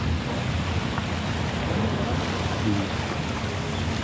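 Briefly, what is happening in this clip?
Steady rushing noise of storm wind and floodwater flowing across a road.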